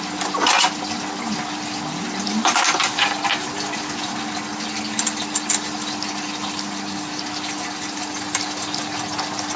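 Light metal clicks and clinks of small parts and tools being handled at a mini lathe's chuck and headstock: a short burst about half a second in, a busier cluster about two and a half seconds in, then a few faint ticks. A steady low hum runs underneath.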